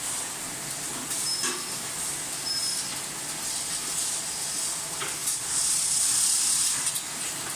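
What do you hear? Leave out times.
Automatic paper-bag milk powder packing machine running: steady machine noise with sharp clacks from its pneumatic grippers and clamps and hisses of compressed air.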